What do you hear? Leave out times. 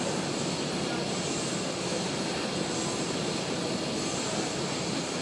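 A steady, even rushing noise that does not change, with faint voices underneath.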